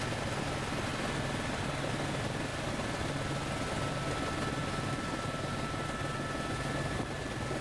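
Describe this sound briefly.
Tour helicopter in flight heard from inside the cabin: steady rotor and engine noise, with a thin high whine that fades in and out.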